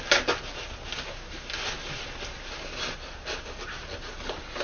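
Hands rummaging in a fabric gear pouch: faint rustling with scattered light clicks, the sharpest about a third of a second in.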